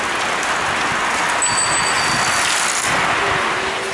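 Street ambience: a steady hiss of traffic, with a brief high ringing tone about one and a half seconds in and a short swell of noise just before three seconds.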